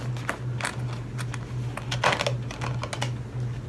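Plastic Blu-ray case being handled: scattered light clicks, with one sharp snap about two seconds in, as the case is opened and the disc is taken off its hub.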